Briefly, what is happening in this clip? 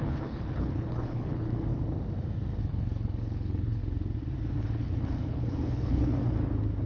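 ATV engine running steadily under way on a trail, its level rising and falling a little.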